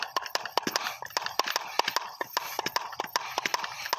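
Hand-pump garden pressure sprayer being pumped by its plunger handle: a quick, uneven run of plastic clicks, about five to seven a second, over a faint hiss, as air is pumped into the bottle to pressurise it.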